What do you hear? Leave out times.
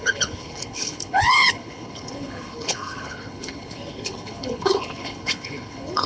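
Young macaque giving short arched coo calls.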